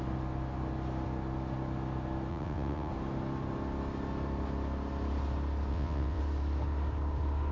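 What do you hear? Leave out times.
Outboard motor on a small inflatable boat throttled up gradually to get on plane.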